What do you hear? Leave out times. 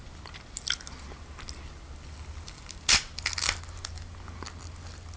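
Close-miked chewing and wet mouth sounds of eating king crab meat dipped in Alfredo sauce, with clicking and crackling throughout.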